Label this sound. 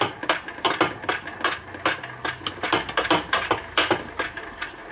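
engine gears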